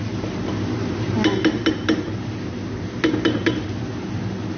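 Utensils clinking against a stone-coated cooking pan as onions and diced tomato are stirred and added: a quick run of four knocks about one and a half seconds in and three more about three seconds in, over a steady low hum.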